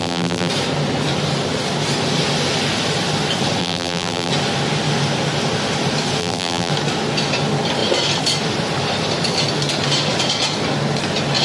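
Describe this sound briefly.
Steady kitchen din: a low hum with a hiss over it, with metal utensils clinking against cast-iron sizzle plates now and then.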